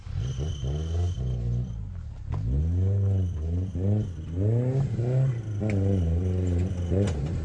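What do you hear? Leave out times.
Small off-road 4x4 pickup's engine revving hard and repeatedly, the pitch climbing and dropping again and again as it drives under load over steep dirt mounds.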